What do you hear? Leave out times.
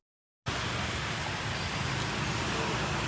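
Steady rumble of road traffic passing along the street.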